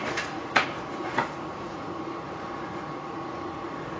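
A few light clicks and knocks, the loudest just under a second in, as a Dremel rotary tool fitted with a plunge router attachment is picked up and handled, its motor not yet switched on. A faint steady hum runs underneath.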